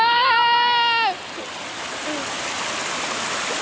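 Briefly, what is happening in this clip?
Shallow creek water rushing steadily over a sloping rock slide, with splashing as an inflatable sled rides down it. A voice calls out several times in long, drawn-out cries over the water.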